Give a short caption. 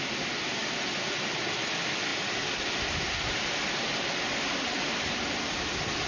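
Steady rushing outdoor noise, even throughout, with a few faint ticks.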